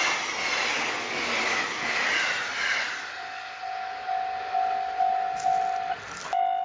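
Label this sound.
train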